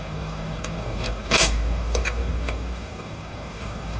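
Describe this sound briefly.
A 45 rpm single being loaded onto a Fidelity HF 43 record player.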